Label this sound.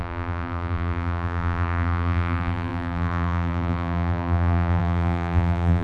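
jet engine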